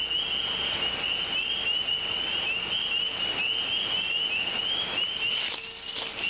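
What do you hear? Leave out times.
An owl hooting.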